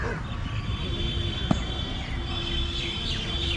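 Outdoor background noise with birds chirping high and thin, a faint steady hum, and one sharp knock about one and a half seconds in.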